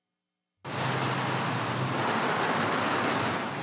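Steady outdoor street noise, a wash of wind on the microphone and passing traffic with a low hum underneath, cutting in suddenly about a second in.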